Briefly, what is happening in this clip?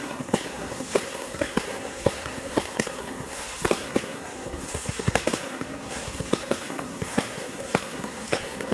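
Fireworks display: a continuous barrage of aerial shells bursting and crackling.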